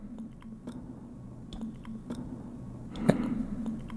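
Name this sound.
hum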